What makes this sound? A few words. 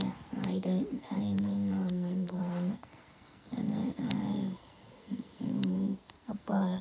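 voice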